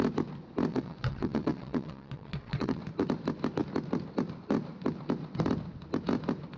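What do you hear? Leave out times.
Fireworks display.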